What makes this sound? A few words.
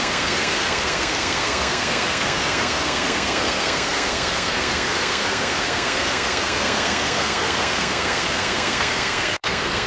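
waterfall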